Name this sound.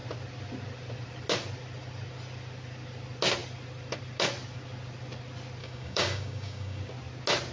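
metal tapping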